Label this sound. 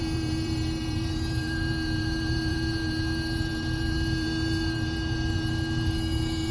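electric toothbrush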